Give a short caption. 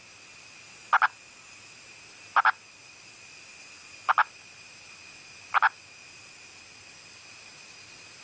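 Frog calls from several recordings in turn.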